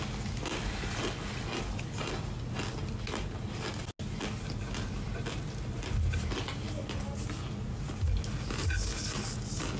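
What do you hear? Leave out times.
Crunchy baked cornstarch chunks being bitten and chewed close to the microphone: irregular crisp crackles, with a few dull low thumps.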